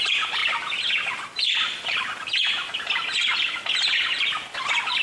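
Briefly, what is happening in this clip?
Pet budgerigars chattering together: a steady, busy stream of quick warbling chirps, with a few sharper, higher calls standing out now and then.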